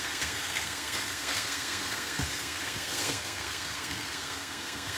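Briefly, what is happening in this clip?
Braising steak sizzling as it browns in a hot frying pan: a steady frying hiss that swells and eases, with a few light clicks.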